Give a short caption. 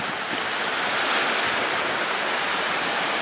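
Sea surf breaking on a rocky foreshore: a steady rushing wash of waves on rocks that swells now and then.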